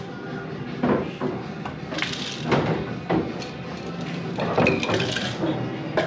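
Busy bar-room background: a scatter of sharp clinks and knocks over indistinct chatter.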